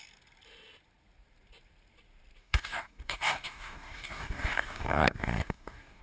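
Handling noise on an action camera: a quiet stretch, then from about two and a half seconds in loud, irregular knocks, bumps and scraping against the camera as it is moved and turned around.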